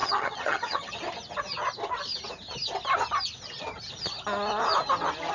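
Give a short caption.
A flock of chickens clucking continuously.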